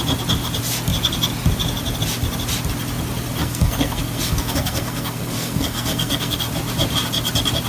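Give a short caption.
Small pen-style eraser rubbing pencil guidelines off drawing paper in quick back-and-forth strokes, a faint dry scratching that comes in runs.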